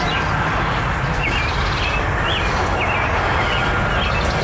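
Small birds chirping outdoors: short, high chirps repeating about twice a second, over a low steady rumble.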